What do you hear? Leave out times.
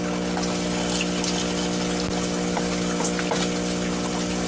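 Steady electric hum of a pump.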